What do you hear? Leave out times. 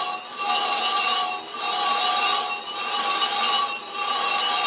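Lathe cutting tool machining a cast iron truck brake drum as it spins, the tool and drum giving a high, ringing squeal.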